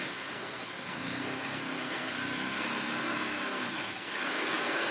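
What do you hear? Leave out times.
A 1935 Hoover 825 upright vacuum cleaner running as it is pushed over a rug: a steady motor-and-brush drone with a strong high hiss.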